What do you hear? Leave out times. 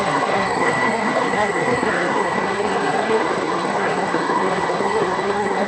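Aerospatiale Alouette II SA318C helicopter in flight, heard from inside the cockpit: the steady high whine of its Turbomeca Astazou turboshaft over the dense rush and quick, even beat of the main rotor.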